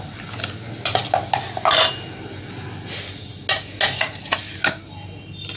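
A spoon stirring ground bathua paste into buttermilk in a stainless steel bowl, clinking against the bowl in a dozen or so scattered knocks.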